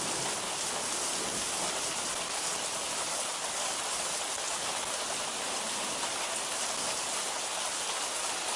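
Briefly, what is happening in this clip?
Steady rain falling, an even hiss.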